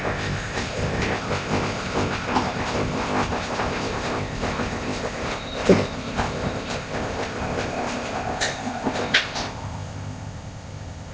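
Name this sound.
hospital bed motor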